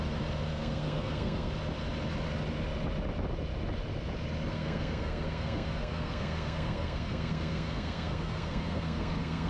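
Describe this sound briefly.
An engine running steadily throughout, with a constant pitched hum.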